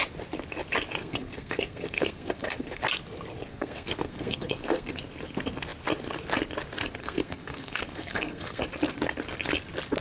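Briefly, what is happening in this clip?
Close-miked eating sounds: chewing, smacking and crunching as rice and pork curry are eaten by hand, in many short sharp bursts.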